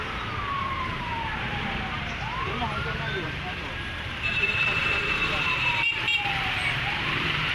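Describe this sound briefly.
Emergency vehicle siren on a slow wail: each cycle rises quickly.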